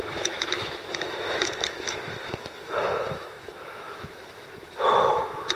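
A person breathing through the nose and mouth on an uphill climb, with two loud breaths about two and a half and four and a half seconds in, over scattered small clicks.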